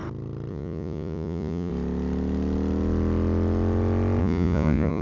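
Motorcycle engine heard from the rider's seat, accelerating, its pitch and loudness climbing steadily for about four seconds, then breaking off near the end.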